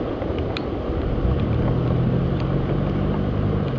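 Steady rushing noise of rain during a thunderstorm, with a few faint scattered taps of drops; a low steady hum comes in about one and a half seconds in.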